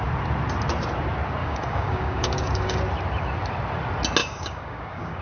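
Steady hiss of vegetables cooking in a perforated grill wok over a gas grill, with a few sharp clicks and a short metallic clink about four seconds in.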